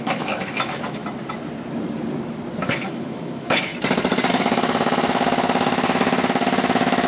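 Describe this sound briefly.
A hydraulic rock breaker on a mini excavator is hammering concrete with rapid repeated blows.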